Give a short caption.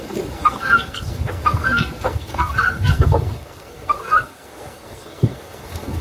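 Farmyard fowl calling.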